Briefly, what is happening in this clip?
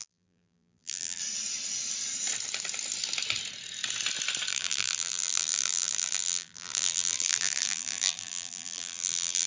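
Battery-powered plastic Thomas & Friends toy engines running, their small motors whining and plastic gears clattering as they push against each other on plastic track.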